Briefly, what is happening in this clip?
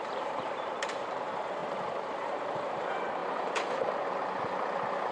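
Bus engine running steadily at a distance.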